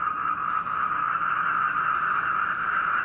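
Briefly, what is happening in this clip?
A chorus of black-spectacled toads calling together in a dense, steady trill, with crickets chirring in a thin, high, continuous line above.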